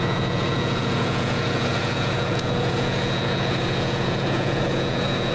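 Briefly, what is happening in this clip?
Diesel freight train passing.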